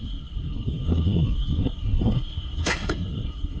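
A youth compound bow is shot about three seconds in: a sharp string snap with a second click just after as the arrow leaves.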